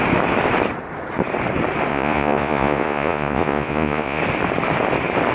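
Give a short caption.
Wind buffeting the microphone of a camera on a bicycle ridden at about 25 mph: a steady rushing noise.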